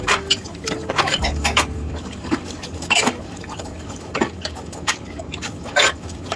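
Dishes being rinsed in a stainless steel sink under a running tap: steady water noise with irregular sharp clinks and knocks as plastic ware and a stainless steel tumbler are handled against the sink and other dishes.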